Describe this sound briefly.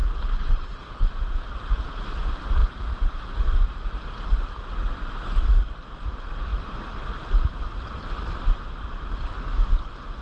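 River rapids rushing over rocks, with wind buffeting the microphone in irregular low thumps.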